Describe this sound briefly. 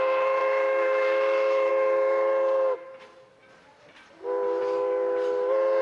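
Steam whistle of Nevada Northern No. 81, a 1917 Baldwin 2-8-0 locomotive, sounding a chord of several tones in two long blasts, one short and one more long: the standard grade-crossing signal.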